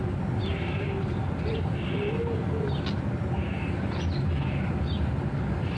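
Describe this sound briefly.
Birds calling outdoors.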